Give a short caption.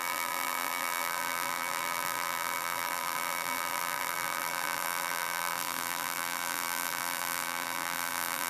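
Sandblasting gun in a blast cabinet: a continuous hiss of air and grit stripping rust from a steel knife blade, over a steady machine hum.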